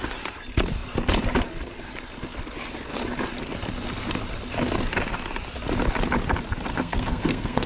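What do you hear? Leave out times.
Mountain bike being ridden hard over a rough dirt trail: continuous tyre rumble with frequent sharp knocks and rattles from the bike over roots and bumps.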